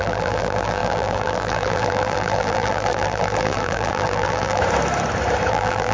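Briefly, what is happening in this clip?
Chevrolet four-cylinder MPFI engine idling with a rapid, even ticking: ignition current leaking from a worn spark plug wire, the spark jumping from the wire to the cylinder head, which makes the engine shake and run unevenly.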